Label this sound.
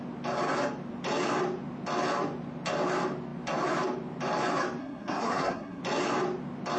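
hand file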